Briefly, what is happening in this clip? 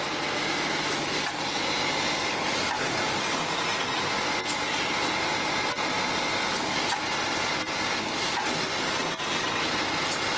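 Automatic vertical coffee-powder packaging machine running: a steady mechanical whirr of belts and drives.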